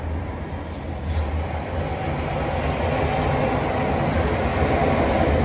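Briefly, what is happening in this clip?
Diesel engine of a New York City Sanitation (DSNY) salt-spreader truck running with a steady hum.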